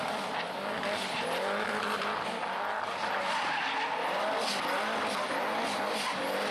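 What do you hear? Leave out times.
Small custom hot rod's engine revving hard, its pitch rising and falling over and over as the car drifts, with tyres squealing and skidding on tarmac.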